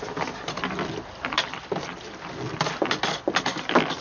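Irregular clicks, knocks and light clatter of parts being handled and worked on by hand, a few sharper knocks about one and a half seconds in, around three seconds and near the end.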